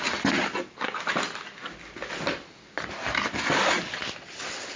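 Cardboard packaging being handled: flaps and inserts rustling and scraping, with a sharp knock about half a second in and smaller knocks after it.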